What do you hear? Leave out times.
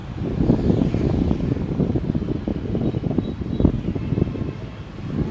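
Heavy motorbike traffic heard from within the flow of the street: a steady mix of small engines and road noise that swells and fades as bikes pass.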